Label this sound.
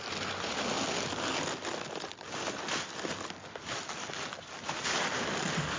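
tissue paper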